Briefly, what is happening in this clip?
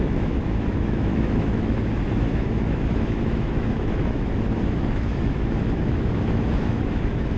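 Motorcycle under way: steady wind rush over the microphone with the engine's hum beneath.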